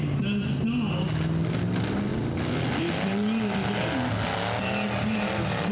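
V8 engines of demolition derby cars revving up and down. There are sharp knocks in the first couple of seconds.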